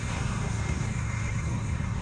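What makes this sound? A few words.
subway train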